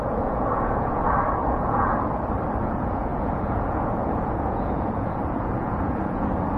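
Steady outdoor background rush with no distinct events, swelling slightly about one and a half seconds in.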